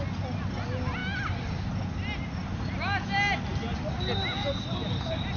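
Distant shouts and calls from soccer players and spectators across the field: a few short cries, the loudest about three seconds in, over a steady low rumble.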